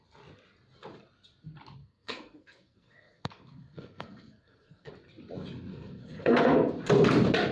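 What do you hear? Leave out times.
Rattan swords striking a shield and armour in an armoured combat bout.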